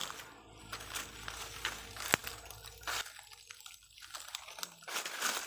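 Footsteps crunching and crackling through dry bamboo leaf litter, irregular crackles with one sharp click about two seconds in.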